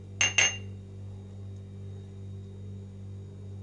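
Two quick clinks with a brief ring, hard kitchenware knocked together as spice containers and spoon are handled, over a steady low hum.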